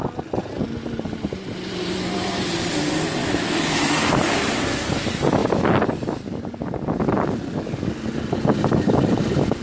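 Vehicle driving along a road, wind buffeting the microphone over engine and road noise, with a stretch of louder hiss about two seconds in that eases off after five seconds.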